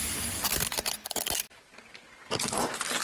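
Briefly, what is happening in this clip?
A car tyre rolling slowly over objects and crushing them, in several short cuts: plastic snapping and crackling as a tub of jelly is squashed.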